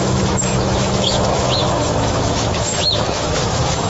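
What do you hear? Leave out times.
Soft, scattered crunching of a puppy's paws on frosted clover and fallen leaves. About seven short, high chirps come in pairs and singles over it, with a low steady hum underneath.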